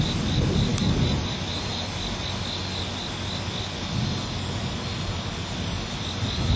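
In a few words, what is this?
insect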